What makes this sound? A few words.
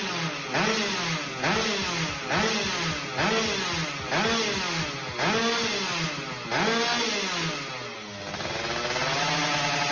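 motorcycle exhaust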